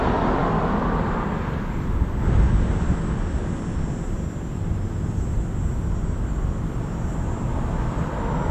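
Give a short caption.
Traffic noise heard from a moving bicycle: vehicles pass in slow waves that rise and fade, over a steady rush.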